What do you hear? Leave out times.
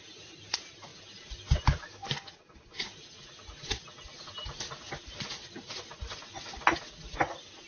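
Stone pestle grinding and knocking herbs and salt in a stone mortar.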